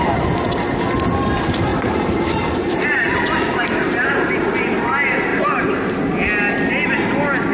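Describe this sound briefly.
Indistinct, distant voice of a race announcer over a public-address loudspeaker, in fragments, over a steady outdoor background hiss.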